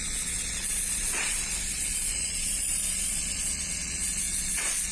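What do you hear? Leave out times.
Paint spray gun applying primer to a steel ship's hull: a steady high hiss of spraying over a steady low machine hum, with a few short clicks.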